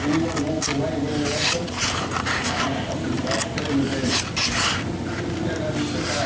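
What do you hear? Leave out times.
Pages of a small paperback book being flicked through by hand: faint, with about half a dozen crisp paper snaps spread through.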